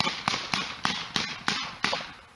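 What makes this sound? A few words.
paintball gun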